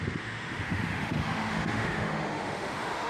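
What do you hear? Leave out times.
A car passing by on the road.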